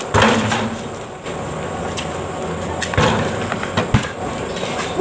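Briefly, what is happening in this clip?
A basketball bouncing on a concrete court and striking the wooden backboard and rim: irregular sharp thumps, about ten in all.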